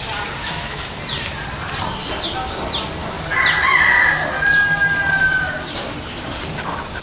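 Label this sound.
rooster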